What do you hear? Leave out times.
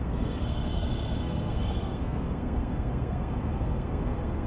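Car driving through city streets: a steady low rumble of road and engine noise.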